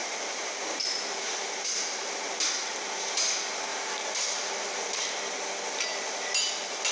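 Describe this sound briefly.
Metal bar striking metal shoe moulds.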